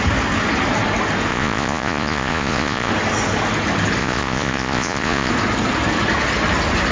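Steady sound of falling water, even and unbroken.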